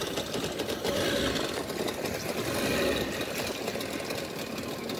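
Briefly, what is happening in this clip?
Motorboat engine idling steadily, mixed with wind and water noise.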